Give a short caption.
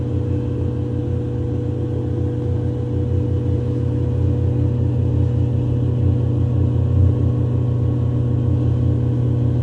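Steady low machine hum with a few faint, steady higher tones.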